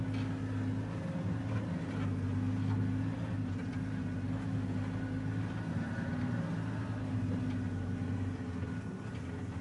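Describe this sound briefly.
Open safari game-drive vehicle's engine running steadily as it drives along a dirt track, its engine note shifting a few times with speed and gear.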